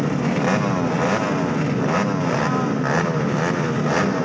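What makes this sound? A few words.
motorcycles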